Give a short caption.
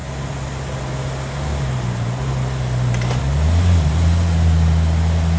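Ferrari sports car engines, including an F430 and a 458 Italia V8, running on a street with their pitch rising and falling under throttle.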